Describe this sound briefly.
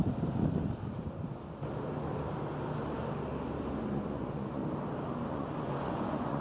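Wind buffeting the microphone in gusts.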